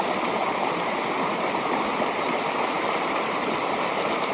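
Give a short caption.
Shallow snowmelt mountain creek flowing over rocks: a steady, even rush of running water.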